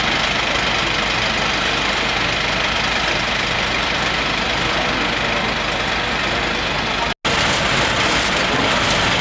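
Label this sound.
vehicle engine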